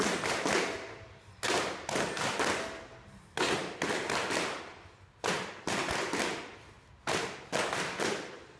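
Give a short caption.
Rhythmic percussive crashes.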